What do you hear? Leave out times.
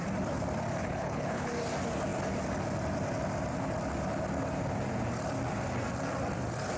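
Racing car engines at full speed on a circuit, rising and falling in pitch as cars pass and change gear.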